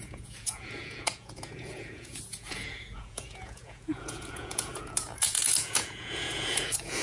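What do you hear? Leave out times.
Fingers and fingernails picking at and peeling the plastic wrapping of a surprise ball.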